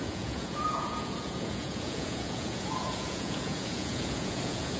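Steady rush of water around the pool and water-play structure, with two brief distant children's shouts about one and three seconds in.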